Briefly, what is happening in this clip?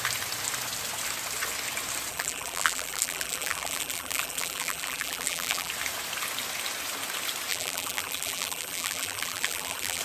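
Steady rain falling on trees and foliage, an even hiss with scattered sharper drop hits close by, a few of them louder.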